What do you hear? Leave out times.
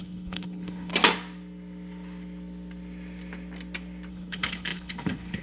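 Restored Magnavox record changer running after being switched on: a steady hum from the player, with the changer mechanism's clicks and clunks as it cycles the tonearm onto the record.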